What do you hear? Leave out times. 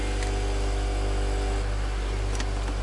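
Refrigerator humming, a steady low drone with a faint higher tone over it, and a few light clicks.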